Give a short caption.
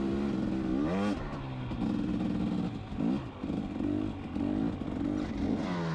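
KTM dirt bike engine running under changing throttle, its pitch rising and falling as it is revved and let off.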